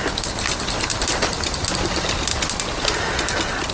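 Outdoor ambience with scattered short, high bird chirps at irregular intervals over a steady low background rumble.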